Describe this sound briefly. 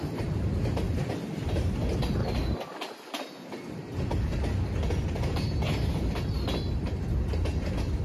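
Iowa Northern freight train rolling through a grade crossing, its cars' wheels clacking steadily over the rail joints and crossing. Heavy wind buffets the microphone in gusts.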